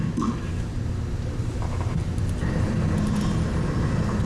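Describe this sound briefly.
Steady outdoor background noise, like distant traffic, from a video's soundtrack played over a hall's speakers.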